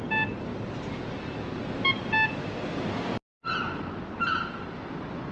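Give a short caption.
Steady city traffic noise.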